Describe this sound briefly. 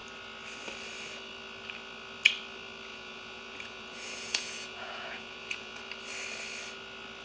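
Steady faint hum in a small room with quiet eating noises over it: a few sharp clicks and several short bursts of chewing and mouth sounds.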